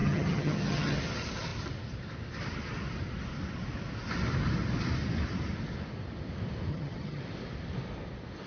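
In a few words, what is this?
sea waves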